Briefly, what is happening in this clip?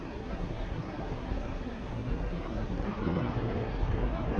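Ocean surf rushing on a sandy beach, mixed with wind buffeting the microphone.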